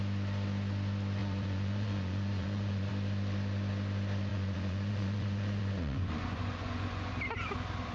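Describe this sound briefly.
Polaris RZR side-by-side's engine held at a steady pitch while all four tires spin on a rock in a burnout.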